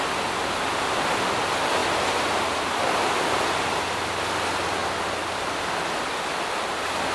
Rue de La Muraille, Vions, France - Remoux du Rhône
Sous le pont ferroviaire de Vions, à l'écoute des remous du fleuve autour des piles du pont, belle vue en perspective à cet endroit près d'une règle de mesure du niveau.